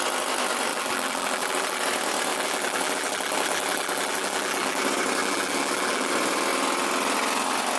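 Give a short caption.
Homemade internal combustion engine running steadily under load, driving a generator.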